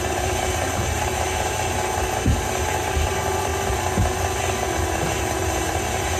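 KitchenAid Classic Plus stand mixer running, its wire whisk beating cake batter in a stainless steel bowl: a steady motor whir with two brief knocks, cutting off near the end.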